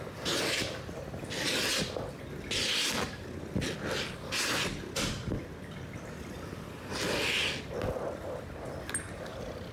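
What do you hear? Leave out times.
Plastic cat grooming brush swishing through a cat's fur in short strokes, about six irregular swishes.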